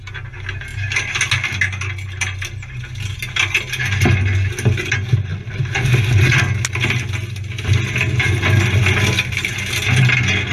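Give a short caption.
An off-road 4x4 crawling over a rough stony track.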